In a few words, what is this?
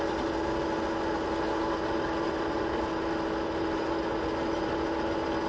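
lathe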